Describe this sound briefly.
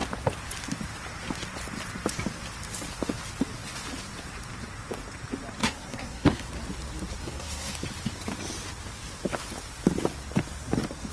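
A group of people moving about: footsteps and shuffling, faint indistinct voices and scattered short knocks, over a steady low rumble.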